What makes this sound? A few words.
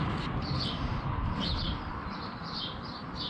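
bird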